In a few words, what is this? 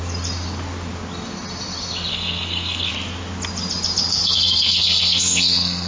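bird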